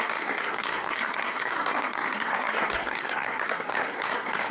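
Crowd applauding: many people clapping at once in a dense, steady patter.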